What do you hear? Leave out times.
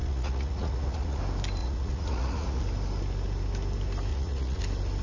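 Wind rumbling on the camera's microphone, a steady low rumble, with a few faint clicks.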